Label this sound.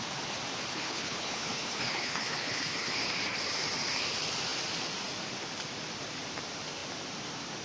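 waterfall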